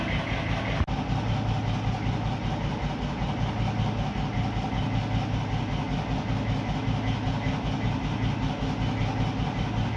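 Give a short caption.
An engine or machine running steadily.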